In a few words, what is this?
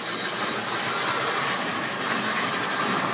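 model train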